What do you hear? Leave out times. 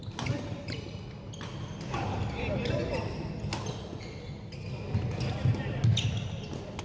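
Doubles badminton rally: repeated sharp racket hits on the shuttlecock and players' footsteps on a wooden court floor, echoing in a large sports hall, with voices from neighbouring courts.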